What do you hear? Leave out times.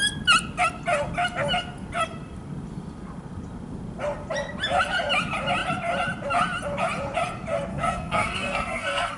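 A pack of beagles baying while trailing a rabbit's scent: a chorus of rapid, repeated yelping bays over a low rumble.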